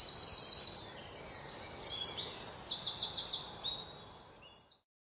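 Birds singing and chirping, with several high rapid trills, over a faint outdoor hiss; the birdsong fades out about four seconds in.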